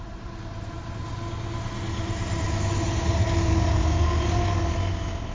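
Freight train rolling past: a low rumble of wheels on rails that swells to a peak a little past the middle and then fades, with a steady droning tone over it.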